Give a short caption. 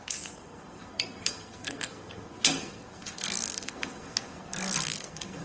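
Ratcheting torque wrench clicking as it turns a side bearing adjuster of a Chrysler 9.25 rear axle through the axle tube, to set backlash and side bearing preload.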